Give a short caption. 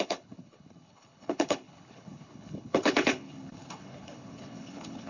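Wooden mallet tapping nails into pine boards in three quick flurries of light blows, the last one the loudest.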